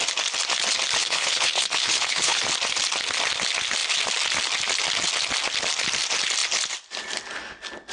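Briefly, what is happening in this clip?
Ice and metal cocktail shaker tins clinking and knocking in scattered strokes.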